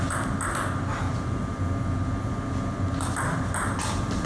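Table tennis ball clicking off the rackets and the table: two knocks near the start, a pause, then a rally from about three seconds in with quick clicks a few tenths of a second apart.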